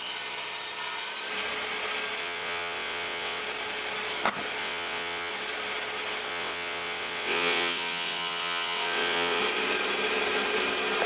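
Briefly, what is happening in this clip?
Table saw ripping 18 mm OSB into drawer pieces: the blade runs steadily, and the level and pitch shift a few times as boards are fed through.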